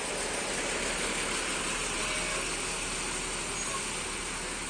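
Mercedes-Benz coach's diesel engine running steadily as the bus pulls away.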